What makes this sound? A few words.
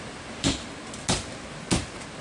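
wood chopping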